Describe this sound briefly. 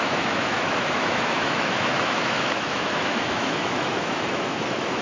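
Steady rush of river water running over rocks, a full even noise that shifts slightly in tone and level a few times.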